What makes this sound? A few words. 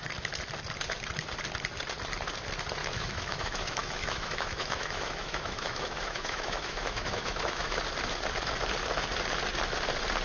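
floodwater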